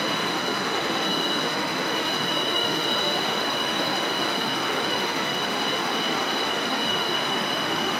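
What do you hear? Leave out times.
Steady chorus of insects, several holding unbroken high tones over a dense, even hiss.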